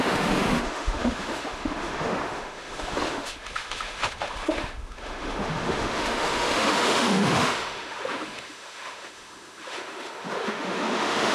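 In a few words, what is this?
ocean waves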